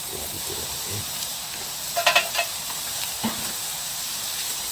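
Mushrooms sizzling steadily as they fry in a pan over a charcoal fire. A short cluster of sharp clicks about one and a half seconds in is the loudest moment, with a few single clicks later.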